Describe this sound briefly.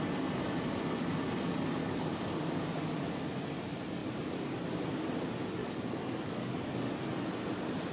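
Machinery of a corn flake extrusion production line running: a loud, steady mechanical noise from the motors and vibrating conveyors, with no breaks or changes.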